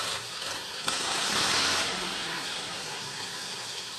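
Sonalika tractor's diesel engine running, rising in a brief rev about a second in that winds back down, then running on more quietly.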